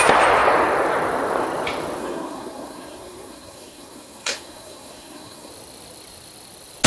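Rifle shots from a 300 Blackout AR-15 pistol: the long, fading echo of one shot fired just before, with a second sharp crack about a third of half a second in, then another shot about six and a half seconds in, again followed by a second crack under a second later and a rolling decay.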